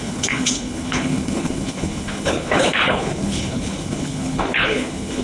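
A pool shot: the cue tip strikes the cue ball and billiard balls click against each other, followed by a couple of louder sharp knocks about two and a half and four and a half seconds in, over a low steady hum.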